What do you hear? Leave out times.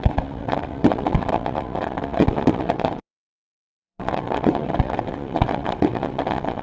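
Fireworks display going off close by: a dense, irregular run of bangs and pops from shells and fountains.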